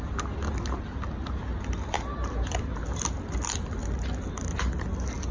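Keeshond puppy chewing a crispy chicken foot: irregular sharp crunches and cracks of the bone and skin breaking, the loudest about two to five seconds in, over a low steady rumble.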